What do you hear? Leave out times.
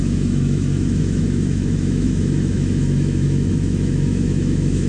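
Refrigeration vacuum pump running with a steady low hum while it evacuates a refrigerator's sealed system.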